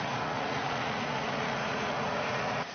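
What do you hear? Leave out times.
Engines of off-road 4x4 vehicles (a Nissan Patrol and a Mitsubishi L200) running and revving under load as they drive through snow, mud and water, with the noise of tyres and churned mud alongside.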